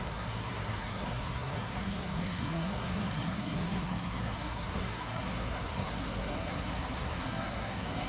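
An engine running steadily under a constant broad hiss, with a low hum that swells for a couple of seconds partway through.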